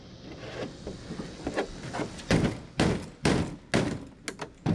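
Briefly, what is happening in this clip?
Hatchet striking the plastic back cover of a flat-screen TV to break it open: a long series of sharp knocks, some single and some in quick runs.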